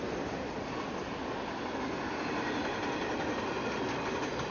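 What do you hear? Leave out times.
Norfolk Southern freight train passing close by at speed.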